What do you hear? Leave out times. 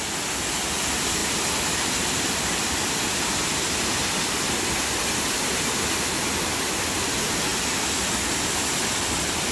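Steady rushing of a waterfall, its water plunging into a pool below.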